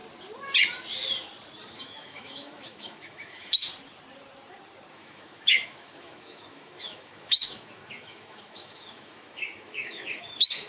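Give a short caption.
Oriental magpie-robin singing.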